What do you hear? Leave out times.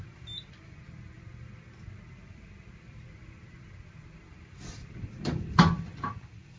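Hydraulic elevator car descending with a steady low hum.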